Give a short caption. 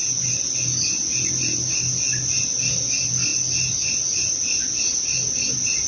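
Crickets chirping.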